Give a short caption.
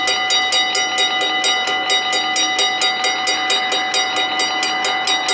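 Dutch level-crossing warning bells ringing in a fast, steady, even rhythm while the barriers are down, signalling that a train is coming.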